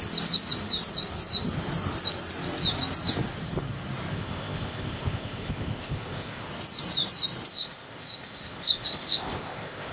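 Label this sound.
white-eye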